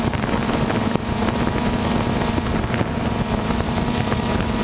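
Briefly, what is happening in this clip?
Multirotor drone's motors and propellers running.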